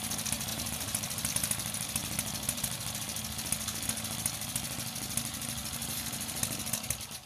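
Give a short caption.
Stirlingkit RW-BL1K miniature single-cylinder steam engine running on steam from its small boiler, with a rapid, even exhaust beat and mechanical clatter.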